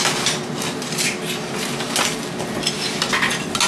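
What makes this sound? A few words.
spoon and bowl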